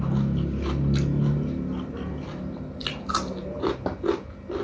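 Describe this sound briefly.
A person biting and chewing crunchy raw lalap vegetables, starting with a bite of green chili: sharp crunches at irregular intervals between quieter chewing.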